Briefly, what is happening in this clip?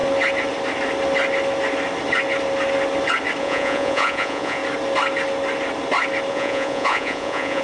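Machine running steadily while a custom gear hob cuts the teeth of a worm gear wheel by free hobbing: a steady hum-like tone with a rapid, regular ticking of the cut.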